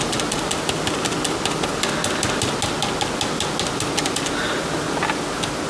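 A mini blending sponge dabbing ink onto a plastic stencil over card in a stippling motion: quick light taps, about five a second, that stop about four seconds in, with only a few scattered taps after.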